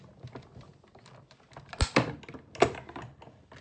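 Clicks and knocks of a manual die-cutting machine and its plastic cutting plates as a die-cut sandwich is run through, with two louder knocks about two and three seconds in.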